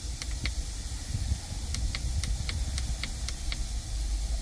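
Short plastic clicks from the dashboard in a 2021 Mercedes GLA cabin: two clicks, then about two seconds in a run of eight evenly spaced clicks at about four a second, alternating higher and lower. A steady hiss runs underneath.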